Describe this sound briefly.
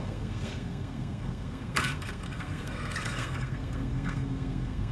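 Handling noises at an engine's oil dipstick: a sharp click.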